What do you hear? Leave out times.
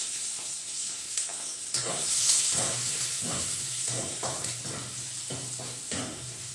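Chopped garlic sizzling as it drops into a smoking-hot wok of oil, the sizzle starting suddenly.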